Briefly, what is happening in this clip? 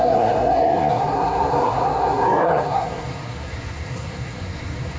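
Distant locomotive air horn.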